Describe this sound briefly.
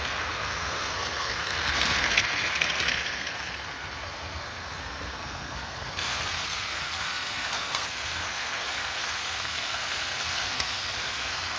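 Plarail battery-powered toy trains running on plastic track: a steady whirring rattle of small motors, gears and plastic wheels.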